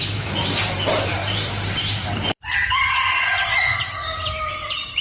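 Small birds chirping over a low steady hum. Then, after an abrupt cut about two seconds in, a rooster crows once with a long held call, and quick high bird chirps follow.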